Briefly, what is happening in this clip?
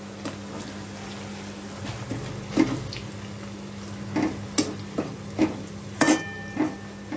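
A metal spatula stirs and scrapes chopped onions frying in a metal wok.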